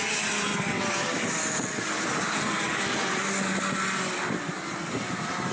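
KZ2 gearbox karts' 125cc two-stroke engines running at racing speed, their engine note rising and falling without a break.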